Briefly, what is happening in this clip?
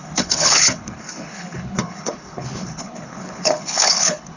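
Loose panes of old window glass being handled by gloved hands: a dozen or so short scraping strokes as glass slides over glass and grit, with a few sharp clinks in between.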